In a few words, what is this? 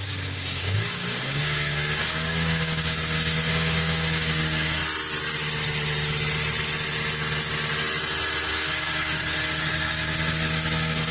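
snowmobile engine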